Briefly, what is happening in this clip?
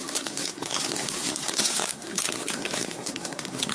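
Plastic courier mailer bag crinkling and rustling in irregular crackles as it is handled and cut open.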